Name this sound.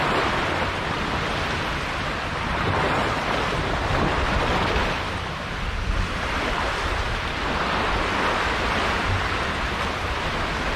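waves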